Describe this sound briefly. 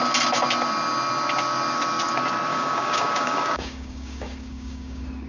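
Computer keyboard typing in short bursts of quick clicks over a steady faint hum.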